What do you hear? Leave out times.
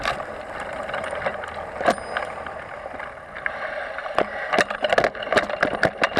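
Mountain bike ridden fast down a bumpy dirt trail: steady tyre and wind rush with frequent sharp knocks and rattles from the bike over roots and bumps, and a couple of short high rings.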